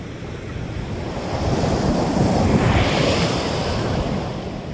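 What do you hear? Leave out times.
Small ocean waves breaking and washing up a sandy beach.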